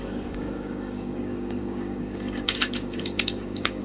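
Several short, sharp clicks and taps bunched together in the last second and a half, over a steady low hum in the room.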